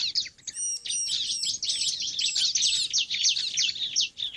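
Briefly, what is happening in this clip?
Bar-winged prinia (ciblek) singing: fast runs of short, high chattering notes, broken by a few short pauses.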